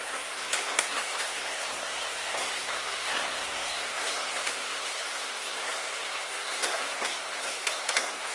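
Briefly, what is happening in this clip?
Steady rain falling on a puddle and wet fallen maple leaves: a constant hiss with many separate, sharper drop splashes scattered through it.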